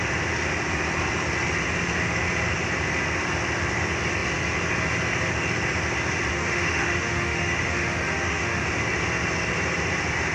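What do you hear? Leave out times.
Car ferry under way: its engines give a steady drone, with a rushing hiss of churned water and air over the deck.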